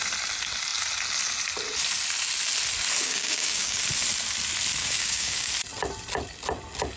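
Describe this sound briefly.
Venison shanks, onions and garlic frying in a hot cast-iron pan over a wood fire: a steady sizzle.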